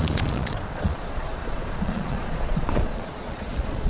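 Crickets trilling steadily in a faint, high, unbroken chorus, with a few sharp clicks in the first second and another about three seconds in.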